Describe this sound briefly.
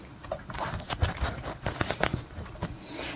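Scattered light clicks and knocks from objects being handled on a desk, such as a paint pot and brush being picked up and set down.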